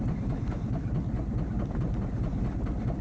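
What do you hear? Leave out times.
A fishing boat's engine running steadily, with a constant low drone.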